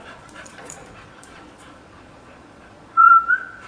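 Heavily pregnant American Staffordshire Terrier giving two short high-pitched whines in quick succession, about three seconds in; the first is the louder.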